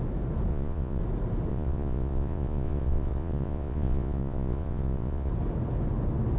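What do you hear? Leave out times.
Steady road and wind noise heard inside a car's cabin while cruising at motorway speed, with a low tyre rumble the loudest part.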